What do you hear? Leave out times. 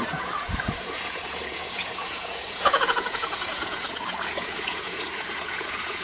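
Shallow freshwater stream trickling over rocks, a steady rush of water.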